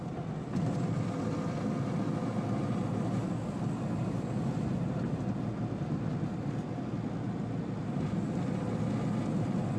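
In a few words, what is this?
car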